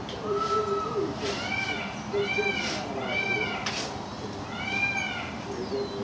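Peafowl calling: a run of short rising-and-falling calls about half a second apart, then one more after a pause.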